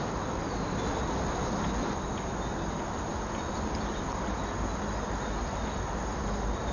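Steady high-pitched chirring of insects over a low, even background rumble, the insect sound growing stronger about half a second in.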